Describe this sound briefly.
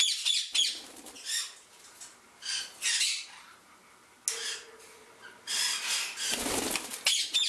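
Indian ringneck parakeets calling in repeated bursts of short, rapid, high squawks.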